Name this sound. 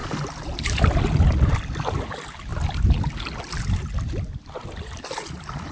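kayak paddle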